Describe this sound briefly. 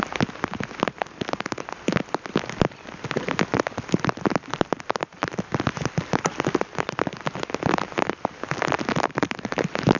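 Rain shower falling, with a dense, irregular stream of sharp drop hits close to the microphone over a steady hiss.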